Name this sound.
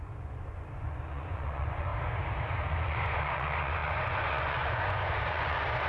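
jet airliner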